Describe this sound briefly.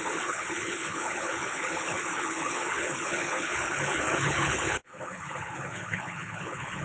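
A hand mixing wet tapioca flour batter in a plastic basin.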